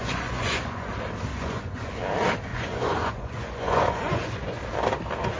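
Clothing and cloth rustling: a zippered jacket sleeve and a shop rag brushing and scraping close to the microphone in a string of short, uneven swishes.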